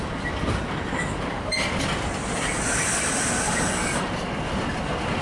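Container freight train's flat wagons passing close by, wheels clattering and rumbling on the rails, with a sharp click a little under one and a half seconds in and a high metallic squeal for about a second midway.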